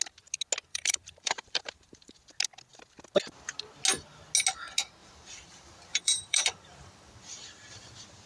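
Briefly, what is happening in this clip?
Combination wrench clicking and clinking against the driveshaft flange bolts at the differential pinion as they are tightened by hand.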